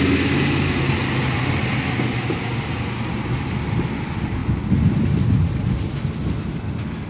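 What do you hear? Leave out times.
A motor vehicle passing.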